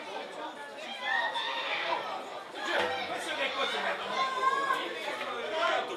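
Several overlapping voices chattering and calling out, no single voice clear: youth footballers on the pitch and people along the touchline.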